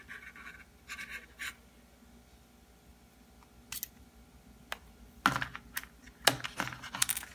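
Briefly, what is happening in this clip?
Close handling noise of an iPhone and its SIM card tray: light scratching and rustling of fingers on the phone and tray.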